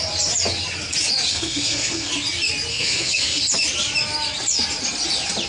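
Many caged songbirds chirping and calling at once: short high chirps and quick whistled sweeps that overlap one another.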